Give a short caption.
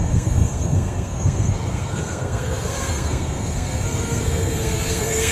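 Quadcopter drone's electric motors and propellers whining.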